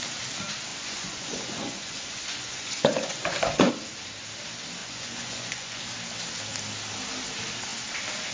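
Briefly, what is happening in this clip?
A whisk stirring chickpea-flour batter in a glass bowl, with a few knocks against the bowl, over a steady sizzle of frying. It opens with a quick, even run of about a dozen grinding clicks, a pepper mill being turned.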